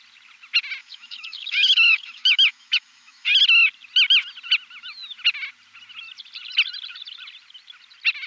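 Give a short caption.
Collared pratincole calls: short notes in quick runs of several at a time, with brief pauses between the runs.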